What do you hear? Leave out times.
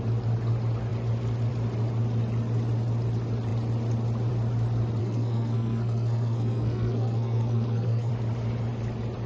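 A steady low mechanical hum with an even rushing hiss over it, like running machinery.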